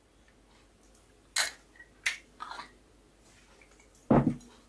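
A metal spoon clinks lightly against the sauce container three times as tomato sauce is scooped out. About four seconds in there is one heavier knock, the loudest sound.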